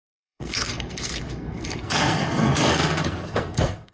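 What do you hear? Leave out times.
Kitchen handling sounds in several short clips separated by brief silences: irregular scraping, rubbing and clinking of metal utensils against cookware and dishes, with a few sharp taps.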